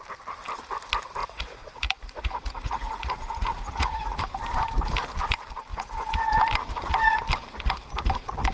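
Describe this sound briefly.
Dog running on a dirt trail, heard from a camera harnessed to its back: quick paw falls on the dirt and panting.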